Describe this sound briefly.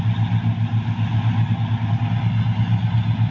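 Combine harvester engine running steadily while harvesting rice, a loud, even, deep drone with no change in speed.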